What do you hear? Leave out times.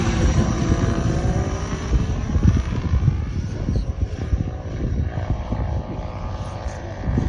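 Electric giant-scale RC Chinook tandem-rotor helicopter flying past: the whine of its electric motor and the beat of its two rotor heads, the pitch sliding as it goes by. Wind gusts on the microphone underneath.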